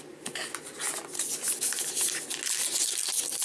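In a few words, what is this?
card pack wrapper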